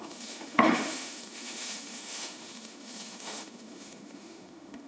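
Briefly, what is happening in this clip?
Plastic bubble-wrap bag crinkling and crackling as it is handled and unwrapped.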